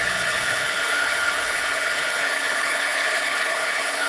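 Craft heat gun running steadily: an even rush of blown air with a thin, steady whine.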